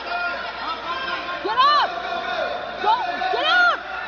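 Spectators and coaches yelling encouragement to a wrestler on the mat, in several loud shouted calls, the loudest about two seconds in and just before the end.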